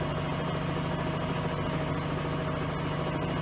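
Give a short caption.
Front-loading washing machine running with water and suds in the drum: a steady motor whine with a low hum.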